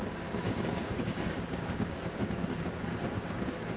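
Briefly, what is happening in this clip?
Honda Gold Wing GL1800 riding steadily at road speed: a constant rush of wind over the microphone with the hum of its flat-six engine underneath.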